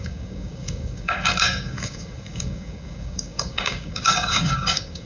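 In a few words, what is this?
sticker sheet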